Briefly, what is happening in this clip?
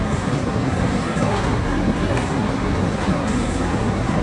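Steady low rumble of a container port at night, distant machinery and traffic carried across the water, with a few faint clicks.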